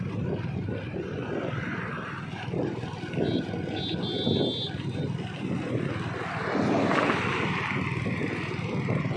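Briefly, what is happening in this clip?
Motorcycles running along a road, the engine hum mixed with steady road noise and wind buffeting the microphone.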